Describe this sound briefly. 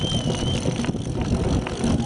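Loud, rumbling outdoor street noise.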